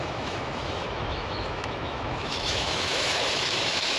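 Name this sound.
plastic bag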